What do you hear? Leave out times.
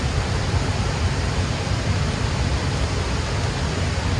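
Steady rushing noise of water pouring through the dam's gates.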